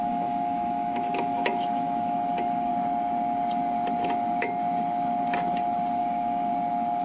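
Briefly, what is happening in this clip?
A steady machine hum at one pitch, with a few faint metallic clicks as a steel cutting blade is handled and seated in the edger's blade holder.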